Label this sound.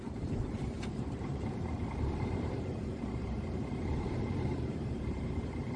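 truck engine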